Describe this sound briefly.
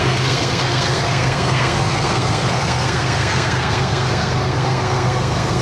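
BNSF double-stack freight train working up a steep grade with diesel power.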